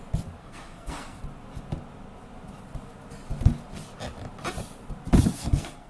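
A baby's hands patting and rubbing an inflated balloon: scattered soft thumps and rubbing sounds, the loudest about three and a half seconds in and a cluster of them around five seconds in.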